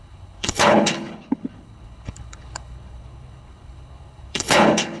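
Two shots from an Air Arms S510 SL Carbine .22 PCP air rifle, about four seconds apart. Each is a sharp crack with a short ringing tail. A few faint clicks follow the first shot.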